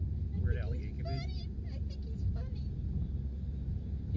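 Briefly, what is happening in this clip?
Steady low rumble of a car driving, heard from inside the cabin, with brief snatches of voices over it.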